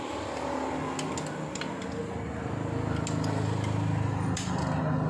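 A screwdriver clicking and scraping against the metal and plastic parts of a handheld power tool, with several sharp clicks, over a low steady hum that grows louder about halfway through.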